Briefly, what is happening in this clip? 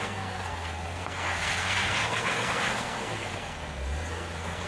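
2013 Range Rover's engine running at low speed as the vehicle crawls over rock ledges, its pitch rising and falling with the throttle.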